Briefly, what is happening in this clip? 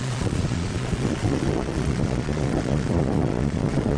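Motorboat under way: its engine runs with a steady hum, while wind buffets the microphone and water rushes past the hull.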